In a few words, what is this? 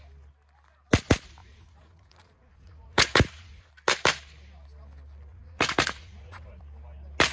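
rifle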